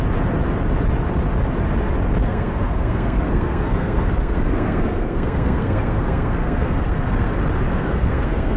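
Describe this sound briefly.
Steady wind noise buffeting the microphone over the Honda CBR250RR's parallel-twin engine and road noise while riding at expressway speed.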